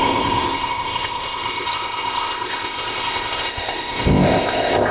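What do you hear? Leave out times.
Sandblasting gun blasting grit at a motorcycle engine's cases.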